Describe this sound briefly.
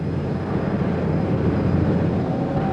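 Automated car-park lift machinery carrying a car on its platform up the shaft.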